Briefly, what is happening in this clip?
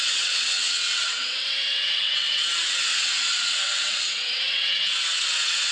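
Power tool working metal.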